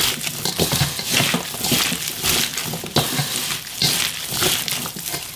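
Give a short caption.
A gloved hand tosses and rubs salted julienned Korean radish strips with red pepper powder (gochugaru) in a stainless steel bowl, making dense, irregular rustling and scraping against the bowl. After a few soft sounds.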